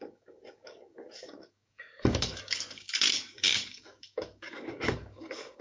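Cardboard toy box being handled and cut open with a hobby knife: a quick run of sharp scrapes and clicks from about two to three and a half seconds in, with a few lighter knocks and rustles after.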